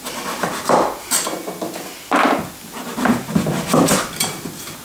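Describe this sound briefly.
Large kitchen knife cutting through a big butternut pumpkin on a wooden chopping board: irregular knocks of the blade and the cut pieces against the board.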